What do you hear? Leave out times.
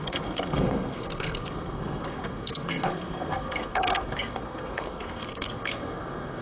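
Antique Vienna wall clock ticking: the escapement of its weight-driven pendulum movement gives a run of sharp clicks.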